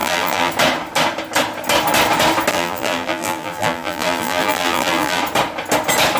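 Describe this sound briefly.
A 25 kg power hammer.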